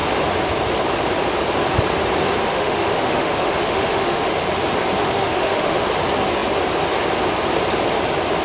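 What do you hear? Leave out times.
A forest river running fast over shallow rapids and rocks: a steady, even rush of water.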